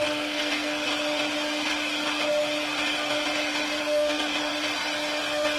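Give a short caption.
CNC router spindle running at a steady speed, its bit carving a relief pattern into a wooden door panel: a constant whine over the hiss of the wood being cut.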